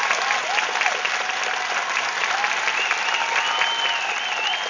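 Audience applauding with dense clapping, with cheers and calls rising over it, especially near the end.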